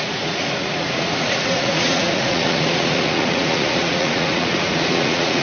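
1500 W power inverter running under a load of about 540 W: a steady whirring hiss of its cooling fan with a faint hum, building a little over the first couple of seconds and then holding even.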